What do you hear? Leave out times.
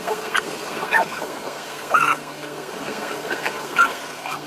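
A small bird chirping: about five short, high chirps at irregular intervals, some rising and falling or sliding down in pitch, over a quiet background.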